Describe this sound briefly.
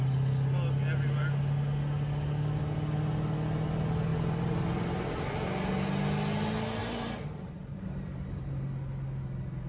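Ford 6.0 Powerstroke turbo-diesel V8 pulling hard in fourth gear, heard from inside the cab, with a rising rush and hiss as the revs climb while the worn-out clutch slips.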